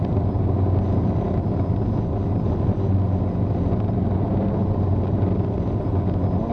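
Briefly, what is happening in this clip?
Camera drone's electric motors and propellers whirring steadily, heard close from the drone's own camera.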